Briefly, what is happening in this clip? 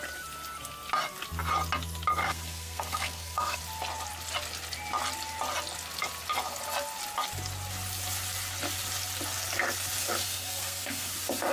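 Chopped onion, green chilies, curry leaves and pandan leaf sizzling in hot coconut oil in a clay pot.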